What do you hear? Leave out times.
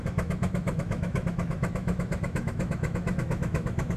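Steam traction engine working under load pulling a sled: a fast, even chuffing of exhaust beats from the stack, the blast hard enough to throw burning cinders out as sparks.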